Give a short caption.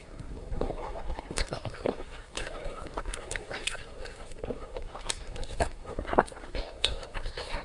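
Close-miked chewing and mouth sounds of a person eating ogbono soup and fufu by hand: a continuous run of small wet clicks of lips, tongue and teeth, with fingers being sucked.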